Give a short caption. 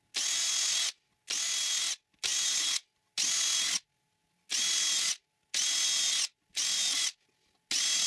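Makita cordless drill running in about thirteen short bursts, the first the longest, each at a steady speed with brief pauses between. It is drilling a ring of small holes through 3 mm plywood.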